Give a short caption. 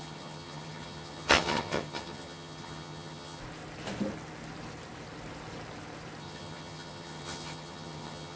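Steady sizzling hiss of food cooking on a stovetop, broken by a few sharp clicks and knocks.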